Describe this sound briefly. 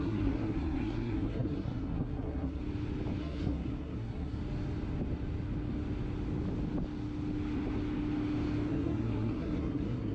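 Ro-Ro ferry MV Earl Thorfinn's engines and propellers running steadily under load as she berths, a constant deep hum over a low rumble. Wind buffets the microphone throughout.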